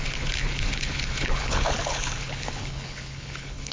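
Bow-mounted electric trolling motor humming low and steady, fading out near the end, with a few faint clicks over it.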